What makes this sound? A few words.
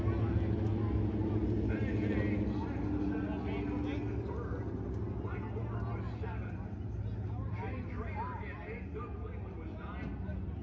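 race car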